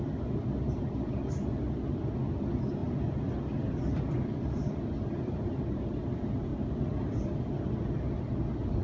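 Steady low rumble of a Sydney Trains Waratah A-set electric train running along the line, heard from inside the passenger carriage, with a few faint clicks.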